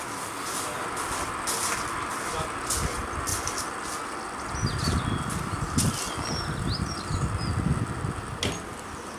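Footsteps crunching on gravel, loudest in the second half, over a steady outdoor background hiss, with a few short high chirps in the middle.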